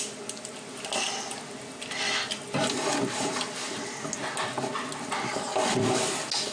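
Handling noise of toys being rummaged through close by: scattered light clicks, taps and soft rustles, with a few sharper taps about two and a half seconds in and again near the end.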